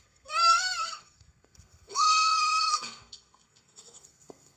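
Baby goat bleating twice, each a loud wavering call lasting about a second. A brief low knock comes just at the start.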